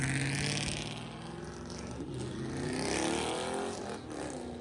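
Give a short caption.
Car engine running low and steady.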